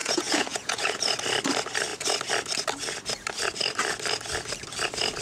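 Bow drill: a wooden spindle grinding in a wooden hearth board as the bow is sawn quickly back and forth, a rhythmic scraping of about four strokes a second with short high squeaks. The friction has the hearth just starting to smoke.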